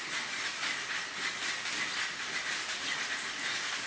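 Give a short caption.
Steady hissing outdoor background noise with fine rapid crackling and a faint high-pitched hum running through it, unchanged throughout.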